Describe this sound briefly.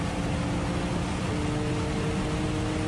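Car engine under full throttle, heard from inside the cabin: its pitch climbs through the gears.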